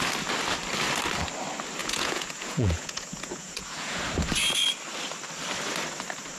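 Leafy vines and undergrowth rustling and crackling as they are pushed through and trodden on, with scattered twig snaps.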